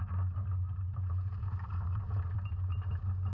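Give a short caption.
Underwater sound of a sea scallop dredge under tow, picked up by a camera mounted on the dredge: a steady low drone with many scattered clicks and rattles from the chain-ring bag and gear.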